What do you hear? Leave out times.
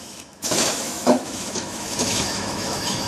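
Elastic-banding machine working.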